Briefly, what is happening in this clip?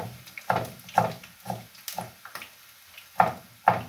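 Kitchen knife chopping red onion on a cutting board: sharp knocks of the blade against the board in short irregular runs, with pauses between them.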